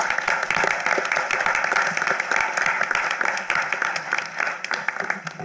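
Audience applauding, with many hands clapping densely at once and tapering off near the end.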